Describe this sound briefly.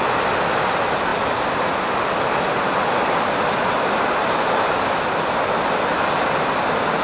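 Heavy storm surf surging and churning against a rock face: a steady, unbroken rush of water.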